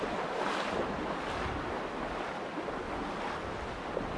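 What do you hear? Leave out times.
Shallow mountain stream running fast over stones, a steady hiss of rushing water. Wind buffets the microphone now and then with low thumps.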